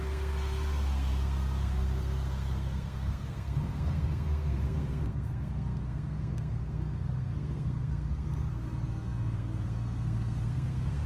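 Mid-engined supercar V8s running at low speed, a steady deep idle with no hard revving: first a Ferrari 458 Spider, then a McLaren 720S's twin-turbo V8 as it rolls slowly.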